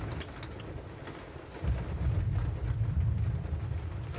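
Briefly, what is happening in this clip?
Steady rain falling, an even hiss of drops throughout.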